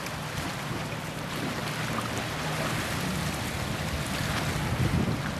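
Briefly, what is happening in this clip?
Trent-class lifeboat's diesel engines running with a steady low drone as it motors past, over the rush of its bow wave and wash, with gusts of wind on the microphone.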